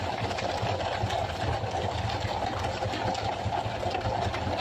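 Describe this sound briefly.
Fishing boat's engine running steadily with a constant hum.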